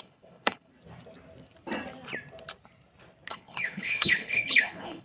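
Eating sounds of rice and curry being chewed by hand, with sharp wet mouth clicks and smacks. A bird chirps in short falling calls, a quick series of them about three and a half seconds in.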